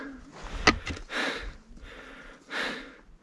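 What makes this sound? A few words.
breathing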